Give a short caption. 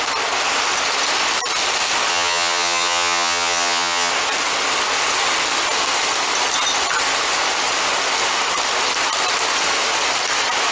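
Egg whites and red onion rings frying in hot oil in a nonstick pan: a steady sizzle with a few small pops.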